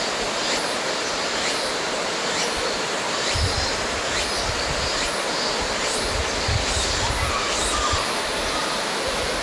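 Steady rush of flowing river water, with wind buffeting the microphone from about three and a half seconds in.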